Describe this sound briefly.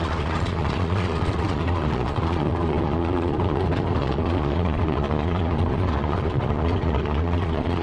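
Mine-train roller coaster running along its track, heard from on board: a steady loud rumble of the cars on the rails with rushing air.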